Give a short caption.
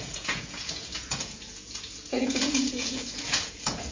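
Cooking sounds at a stove.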